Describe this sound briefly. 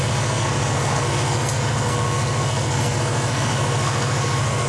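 Diesel-electric locomotive engine running steadily at idle.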